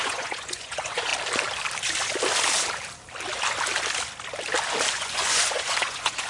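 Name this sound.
wading footsteps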